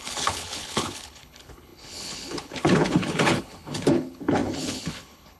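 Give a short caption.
Handling noise from a phone held against clothing.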